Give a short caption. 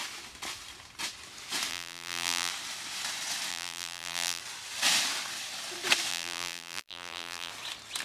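Dry fallen leaves rustling and crunching in irregular bursts, as feet tread through the leaf litter.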